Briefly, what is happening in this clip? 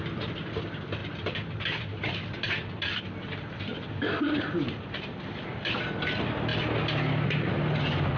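Metal spatula clanking and scraping irregularly against a large wok as fried rice is stir-fried, over a steady hiss of frying.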